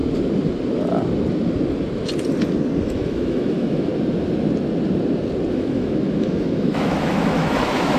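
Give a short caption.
Sea surf and wind buffeting the microphone, a steady low rush.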